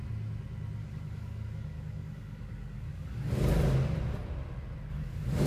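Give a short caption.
Mercedes C63 AMG's 6.2-litre V8 idling just after start-up.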